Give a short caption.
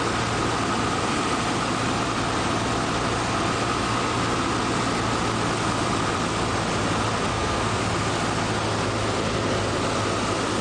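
Single-engine light aircraft's piston engine and propeller heard from inside the cockpit: a steady drone with a low hum and a higher whine over air noise, on the approach to land.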